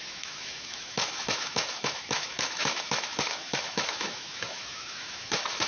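A quick run of light, sharp clicks, about three or four a second for some three seconds, then two more near the end, from a hand working through red ant eggs on a woven bamboo tray.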